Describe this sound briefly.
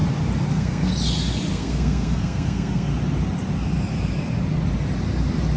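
Go-karts running laps of an indoor track: a steady low rumble fills the hall, and a few brief rising and falling high sounds come as karts pass near.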